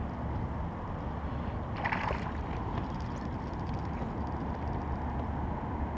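Wind rumbling on an action-camera microphone over water lapping against a plastic fishing kayak's hull. A brief sharper sound comes about one and a half seconds in.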